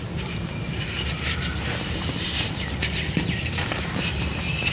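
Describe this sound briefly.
Dry cement cones being crushed and crumbled by hand into powder: a continuous gritty crackling and crunching, with a few sharper cracks as chunks break.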